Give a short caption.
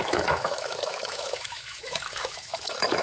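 Water running and splashing.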